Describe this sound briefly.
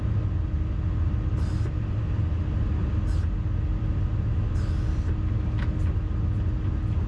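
Volvo EC220E excavator's diesel engine running steadily, heard from inside the cab as a low drone with a constant hum. A few short clicks and two brief hisses come through during the block-laying work.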